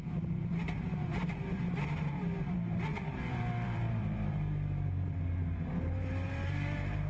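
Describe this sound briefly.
Ferrari 599XX Evo's V12 heard from inside the cabin under hard acceleration, its pitch climbing and dropping sharply at each upshift through the gears.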